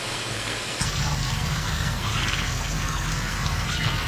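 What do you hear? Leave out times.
Outdoor wetland ambience from successive field recordings.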